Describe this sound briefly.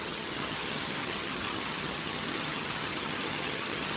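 Tiu Kelep waterfall: a loud, steady rush of falling water.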